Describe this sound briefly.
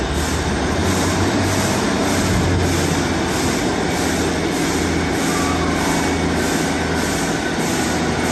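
Northern Class 150 diesel multiple unit 150269 pulling away.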